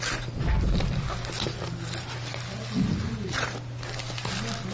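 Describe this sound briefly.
Hands kneading slime through a pile of loose foam microbeads: crackling and rustling beads with scattered sharper crunches and sticky pops, over a low steady hum.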